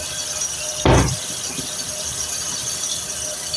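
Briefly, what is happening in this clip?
Beef patties frying under a glass lid in a pan, a faint steady sizzle.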